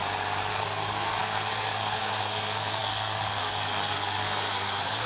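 Large farm tractor's diesel engine idling steadily with a low hum, standing hitched to the pulling sled at the end of its pull.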